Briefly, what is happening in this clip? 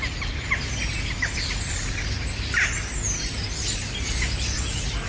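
Waterfall pouring steadily, with many small birds chirping and singing throughout in short falling high notes.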